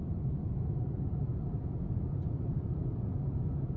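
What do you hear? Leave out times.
Steady drone of engine and airflow noise inside an Airbus A330-300's passenger cabin, low and even.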